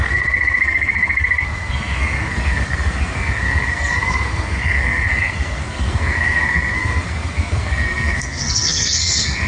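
Outdoor birds calling: a fast trill about half a second in, then repeated chirps at the same pitch and a quick run of high notes near the end, over a steady low rumble.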